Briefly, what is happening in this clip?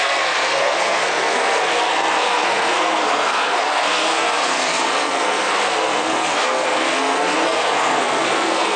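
A pack of 360 winged sprint cars racing, their V8 engines loud and continuous. Many engine notes overlap, rising and falling as the cars get on and off the throttle and pass by.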